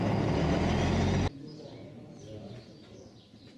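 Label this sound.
ambience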